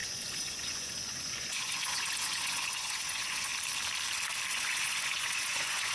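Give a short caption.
Green chili sambal and squid sizzling in a hot frying pan on a portable butane stove.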